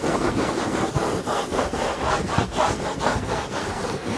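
Microfibre cloth rubbed briskly back and forth over a car seat in quick strokes, buffing off a freshly applied leather-and-plastic protective coating.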